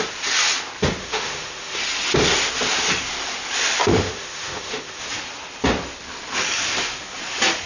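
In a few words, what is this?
knocks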